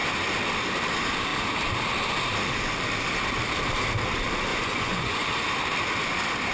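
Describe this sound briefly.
Churning whitewater in a river hole around a surfing kayak: a steady rush of water close by.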